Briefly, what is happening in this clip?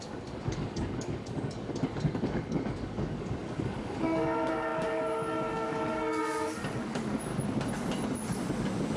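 SEPTA electric multiple-unit commuter train approaching on overhead-wire track.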